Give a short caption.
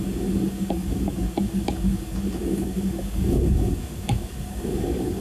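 Apple Pencil's plastic tip tapping and stroking on an iPad's glass screen.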